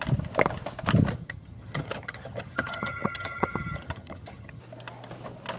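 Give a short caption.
Scattered knocks, clicks and rustles of a phone being carried and handled on the move.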